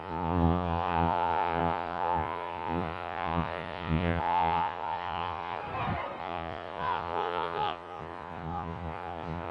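Rugby crowd shouting and cheering, many voices overlapping and swelling as play moves wide, then dropping off suddenly about seven and a half seconds in.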